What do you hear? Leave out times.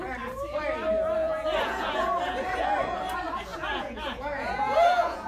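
Overlapping voices of a church congregation and speakers calling out together, with no single voice leading.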